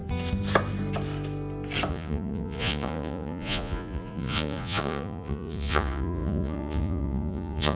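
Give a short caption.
Kitchen knife chopping peeled onions on a wooden cutting board.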